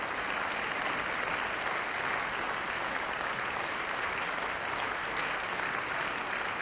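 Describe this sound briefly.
Audience applauding steadily without a break, an ovation at the close of a performance.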